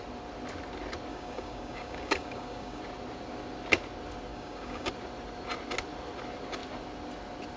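Kitchen knife paring partly set plaster of Paris: faint, irregular clicks and scrapes as the blade takes off shavings, with two sharper clicks a little after two seconds and near four seconds in.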